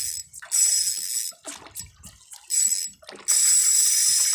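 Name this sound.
fishing reel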